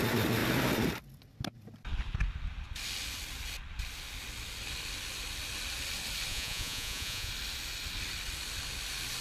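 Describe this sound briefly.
Pressure washer engine running steadily under a hiss of water spray.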